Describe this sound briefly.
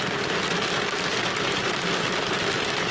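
Steady rain falling on a car, heard from inside the car.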